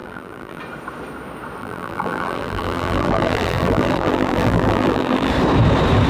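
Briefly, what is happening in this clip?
A train passing close by.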